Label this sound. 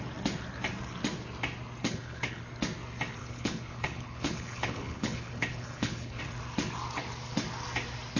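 hot melt pump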